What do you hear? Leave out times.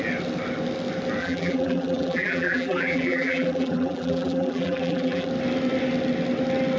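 Tugboat diesel engines running steadily under load while pushing a barge, a constant low hum, with water rushing past the bow.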